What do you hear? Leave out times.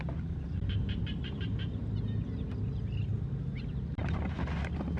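Hands handling food in a plastic bowl.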